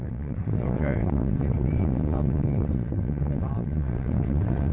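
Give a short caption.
Motorboat underway on open water: its engine runs with a steady low hum, under the rush of wind on the microphone and water along the hull.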